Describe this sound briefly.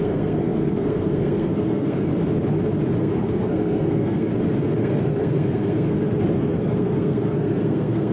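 Steady cabin noise of an Airbus A220-300 in flight, heard from a window seat by the wing: a constant low rumble from its Pratt & Whitney PW1500G geared turbofans and the airflow over the fuselage.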